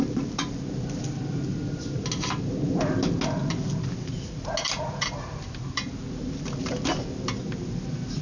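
A screwdriver tapping the locking ring of a Sym Symphony scooter's fuel level sender, turning it tight on the fuel tank. Sharp taps: a quick run of three or four at the start, then single taps scattered through.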